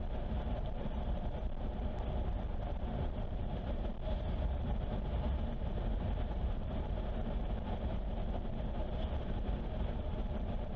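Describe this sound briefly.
Car driving at highway speed: steady road and engine noise, strongest in the low rumble, with no change in level.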